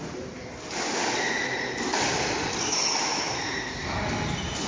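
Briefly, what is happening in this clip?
Sneakers squeaking sharply and repeatedly on a wooden squash court floor as the players move, with a few thuds and knocks of the squash ball.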